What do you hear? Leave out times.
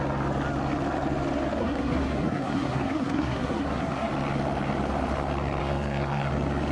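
Eurocopter AS350 AStar helicopters lifting off and hovering low close by: a loud, steady rotor beat and turbine engine sound that holds even throughout.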